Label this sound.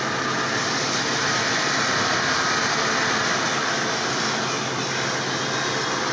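SUV engine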